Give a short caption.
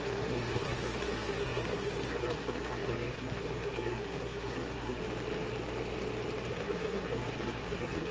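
Steady mechanical hum of a ramen cooking machine heating a pot of ramen, with a couple of light clicks.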